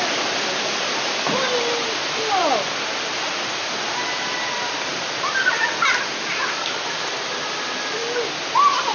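Steady rushing of the Kuang Si Waterfall's cascading pools. Scattered short, distant voices and calls from people come through over the water noise.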